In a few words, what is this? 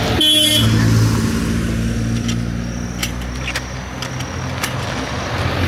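road traffic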